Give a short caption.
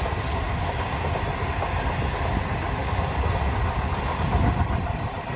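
Indian Pacific passenger carriages rolling across a girder bridge.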